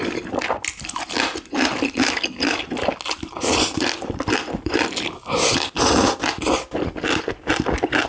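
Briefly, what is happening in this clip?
Close-miked eating of jjajang ramyun noodles with beef: wet chewing and mouth clicks, with several longer slurps of noodles.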